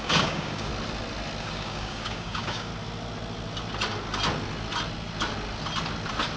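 Farm tractor's diesel engine running steadily at low revs as it manoeuvres with a two-wheel trailer in tow. Scattered sharp clicks and knocks come over it, the loudest about half a second in and another near the end.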